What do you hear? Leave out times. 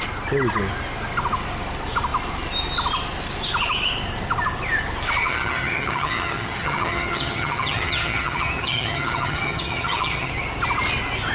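Forest birds calling.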